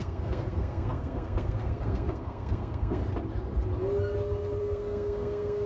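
Ride noise of a 3 ft gauge steam train: a steady low rumble with wheel clatter. About four seconds in, the locomotive's steam whistle is blown in a long steady note, dipping briefly and sounding again near the end.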